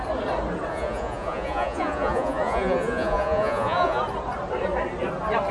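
Crowd chatter: several people talking at once in the background, no single voice clear enough to make out.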